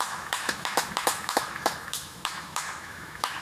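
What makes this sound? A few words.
hand claps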